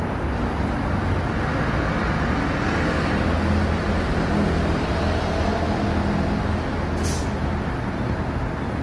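An R62A subway train standing with its doors open, its on-board equipment giving a steady hum that swells a little in the middle. A short hiss of air comes near the end.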